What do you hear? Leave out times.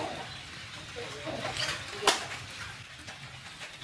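Split bamboo strips clicking sharply against the mouth of a jar as they are wedged crosswise over packed, salted small fish. Two distinct knocks.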